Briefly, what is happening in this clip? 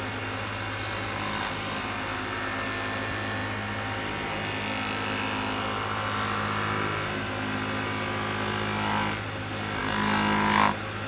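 Wood lathe spinning a magnolia blank while a hand-held turning tool cuts it: a steady motor hum under the hiss of the cut.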